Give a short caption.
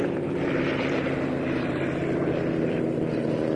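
CAC Ceres agricultural plane's Pratt & Whitney R-1340 radial engine and propeller droning steadily in a low flypast.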